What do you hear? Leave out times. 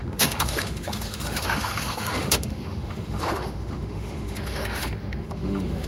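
Water splashing and slapping at the side of an aluminum fishing boat as a hooked fish is played near the surface and netted, in several short irregular surges over a steady low rumble.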